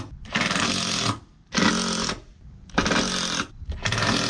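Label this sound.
impact driver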